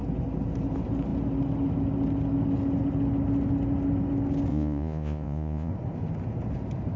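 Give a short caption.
Iveco Daily minibus heard from inside the passenger cabin while driving: a steady engine drone with road rumble, its pitch climbing slowly as the bus picks up speed.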